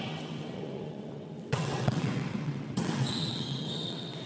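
Volleyball being struck during a rally on a hardwood gym court, with sharp impacts about two seconds in and again about three seconds in, echoing in the hall. A thin high squeak follows near the end.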